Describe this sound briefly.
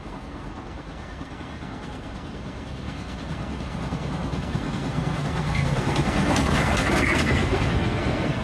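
Steam train hauling wooden passenger carriages passing through a station.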